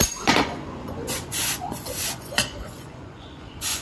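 Two sharp knocks in quick succession, then a few short hissing scrapes and one more knock about halfway through.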